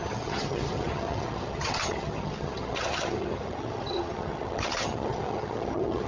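Three short, sharp noises, each about a third of a second long, at about two, three and five seconds in, over a quiet room.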